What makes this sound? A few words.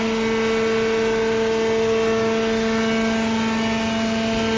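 hydraulic baler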